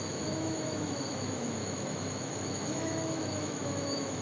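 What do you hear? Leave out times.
A jungle cat giving drawn-out calls, about four of them.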